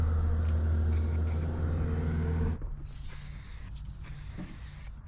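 An aerosol can of marking paint hissing as it sprays, first in a few brief squirts and then in longer sprays with short breaks from about two and a half seconds in. Under the first half an engine hums steadily at idle, cutting off suddenly about two and a half seconds in.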